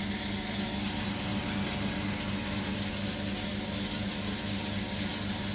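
Homemade disc wood chipper running on its electric motor: a steady hum with a strong hiss over it from the spinning knife disc, as it throws out shredded wood.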